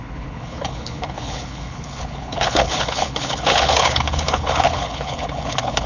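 Paper fast-food packaging rustling and crackling as fries are taken from it, in irregular bursts starting about two and a half seconds in, over a low steady hum.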